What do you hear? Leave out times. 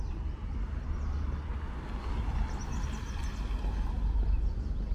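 Outdoor ambience with a steady low rumble, and a car driving slowly past.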